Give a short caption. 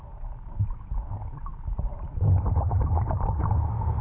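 Scuba diver's regulator breathing heard underwater.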